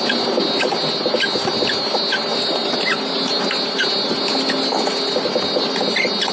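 Scattered small clicks, squeaks and soft rustles of wet wipes and a diaper being handled during a baby's diaper change, over a faint steady hum.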